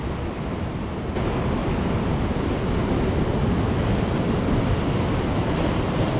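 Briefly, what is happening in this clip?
Ocean surf washing in over rocks, a steady rush of breaking water with wind buffeting the microphone.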